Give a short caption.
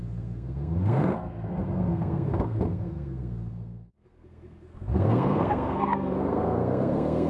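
Jaguar XK8 V8 engine revving.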